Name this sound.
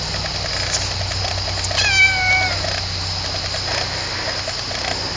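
kitten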